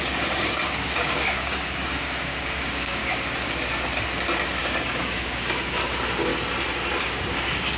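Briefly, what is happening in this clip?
Diesel engines of a road roller and an excavator running steadily, a low rumble with scattered clanks and knocks over it.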